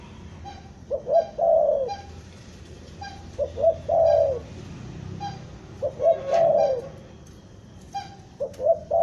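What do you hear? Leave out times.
Spotted dove cooing over and over.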